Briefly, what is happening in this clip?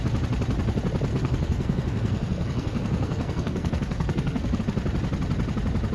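Boeing CH-47 Chinook tandem-rotor helicopter running on the ground: a loud, steady, fast chop from its two rotors over the rumble of its twin T55 turboshaft engines.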